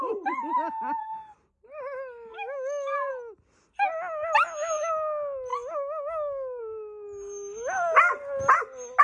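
Dog howling: long wavering calls that rise and fall in pitch, with short pauses between them, ending in a few short sharp cries about seven and a half seconds in.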